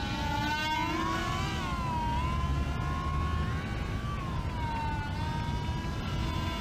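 Small electric radio-control foam model of a C-17 Globemaster III in flight: its motors and propellers give a high whine that rises and falls in pitch as the plane manoeuvres and passes. Wind rumbles low on the head-mounted microphone underneath.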